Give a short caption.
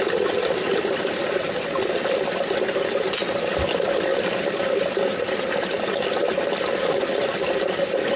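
Creek water running steadily, a continuous rushing hiss.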